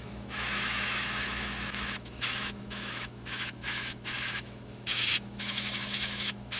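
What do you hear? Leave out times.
Airbrush spraying in bursts of hiss.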